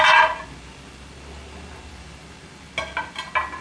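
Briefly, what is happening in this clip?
Stainless steel cooking pots and lids knocking and clinking as they are set down and handled.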